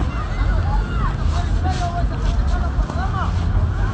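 A crowd of spectators talking over one another, with a steady low rumble of wind on the microphone.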